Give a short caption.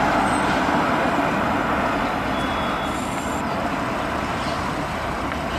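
Jet engine noise of airliners on approach overhead.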